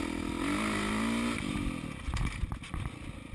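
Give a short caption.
Dirt bike engine revving up and dropping off again and again as the throttle is worked along a rough trail, with frequent sharp knocks and rattles from the bike over bumps.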